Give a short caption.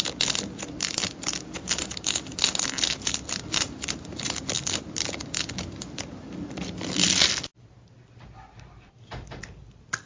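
Hands squeezing and pressing slime: a dense run of crackling, crunching clicks.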